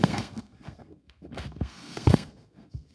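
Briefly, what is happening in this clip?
Handling noise.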